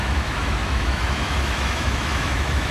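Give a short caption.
Steady low rumble of city traffic.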